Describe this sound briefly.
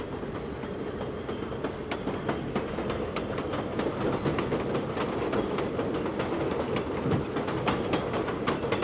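Train running along the rails, its wheels clattering over the track with many irregular clicks above a steady drone.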